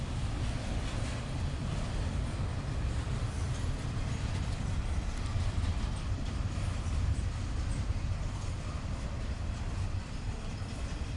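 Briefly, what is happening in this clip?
Freight cars of a Pan Am Railways train rolling past, a steady low rumble of wheels on rail.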